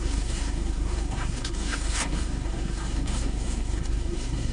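Car engine idling steadily, heard from inside the cabin, with a few short crinkles of plastic packaging being handled.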